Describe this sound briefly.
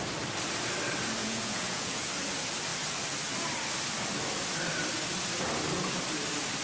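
Rushing water from an artificial waterfall cascading down cave rockwork, a steady loud hiss.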